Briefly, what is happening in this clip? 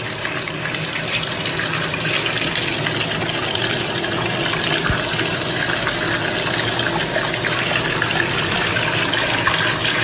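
Overpowered flush of a miniature Saxonette toilet bowl.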